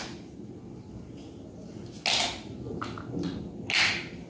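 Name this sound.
toy blocks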